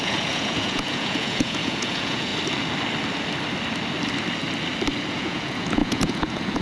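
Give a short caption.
Floodwater rushing through a desert wash: a steady, even rush of moving water.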